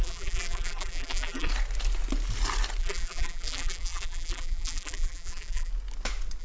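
Pink foam-bead slime being kneaded, squeezed and stretched by hand: a dense, irregular crackling and popping as the beads and sticky slime are pressed and pulled apart.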